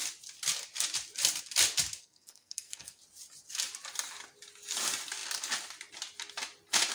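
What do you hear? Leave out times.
Baking paper crinkling and rustling as hands fold and wrap it around a piece of dough, in near-continuous crackles broken by a few short pauses.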